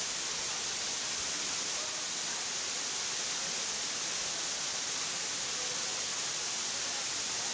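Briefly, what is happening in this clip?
Kaaterskill Falls pouring steadily onto rock: a constant, even rush of falling water, heaviest in its hissing upper range, with no change throughout.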